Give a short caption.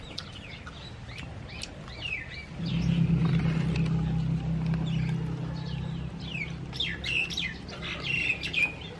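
Small birds chirping over and over, with short high chirps that fall quickly in pitch.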